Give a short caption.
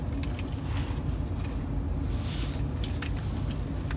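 Light, scattered plastic clicks and taps as the hinged doors of a Lego brick car are swung open and the model is handled.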